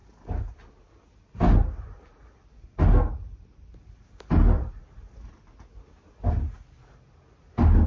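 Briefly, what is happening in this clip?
Slow, heavy footsteps on old floorboards.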